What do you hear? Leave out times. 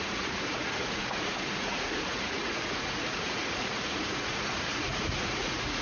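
Steady outdoor background hiss, broken now and then by low rumbling gusts of wind on the microphone.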